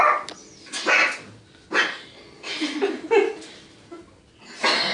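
Black pug puppy barking with a pacifier in its mouth: a handful of short barks, roughly a second apart.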